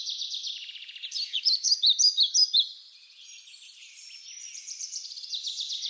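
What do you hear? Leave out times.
A songbird singing.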